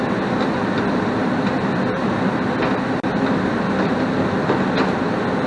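Goodman 80% single-stage gas furnace running steadily, its inducer motor and circulating blower giving a continuous hum and rush of air, with a few faint ticks. It is running although the thermostat has not called for heat, a fault put down to a bad thermostat wire.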